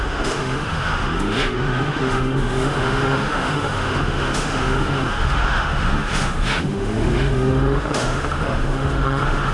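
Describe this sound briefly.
Sea-Doo racing jet ski engine running hard at race speed, heard from on board.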